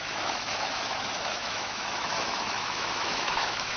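A netful of mullet thrashing in shallow water, making a dense, steady splashing with many small slaps against the water.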